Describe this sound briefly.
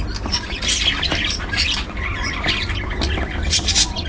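Flock of budgerigars chirping and chattering with frequent short squawks.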